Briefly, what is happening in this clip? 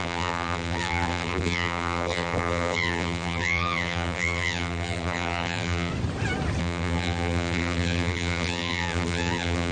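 Young puppies crying: many short, high squeals that rise and fall, coming in quick irregular succession, over sloshing water.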